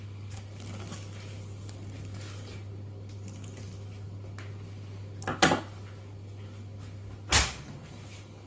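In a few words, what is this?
oven loading board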